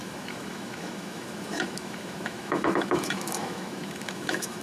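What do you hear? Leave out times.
Light clicks and handling noises as a stripped wire is pushed into an insulated quarter-inch female disconnect terminal.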